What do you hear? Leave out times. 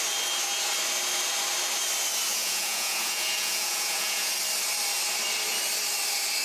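Craftsman table saw cutting wooden strips: a few knocks.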